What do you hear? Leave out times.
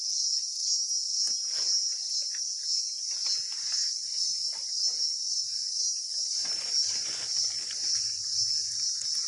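A loud, steady chorus of insects, one high-pitched, rapidly pulsing buzz.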